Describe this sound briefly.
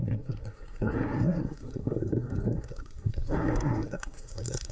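Underwater rushing and gurgling of water against a submerged camera as a diver swims over a reef.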